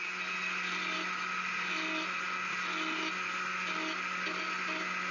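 Electric chainsaw spinning up at the start, then running at a steady high pitch as the nose of its bar trims a small wooden heart carving.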